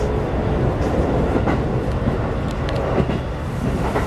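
Keikyu New 1000 series electric train heard from inside the car: the Toyo IGBT-VVVF inverter's rising whine fades out just after the start, leaving a steady rumble of wheels on the rails with a few sharp clacks.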